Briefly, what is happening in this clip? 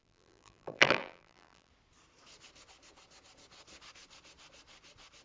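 A rag rubbing quickly back and forth on a wooden board, wiping glue from around freshly driven pegs.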